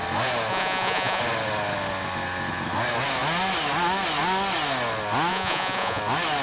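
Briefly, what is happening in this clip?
Two-stroke petrol engine of an FG 4WD large-scale RC buggy, idling while the car stands still. It is revved in short throttle blips several times.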